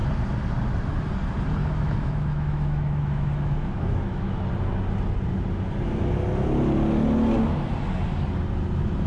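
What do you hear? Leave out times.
BMW M4 Competition's twin-turbo straight-six heard from inside the cabin while driving at motorway speed, a steady low drone.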